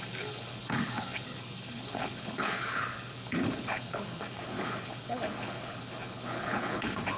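A basketball giving a few faint, sharp knocks spaced a second or more apart as it is shot off the backboard and rim and bounces on the asphalt driveway.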